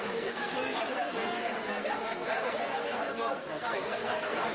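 Background chatter of many people talking at once, a steady hubbub of overlapping voices.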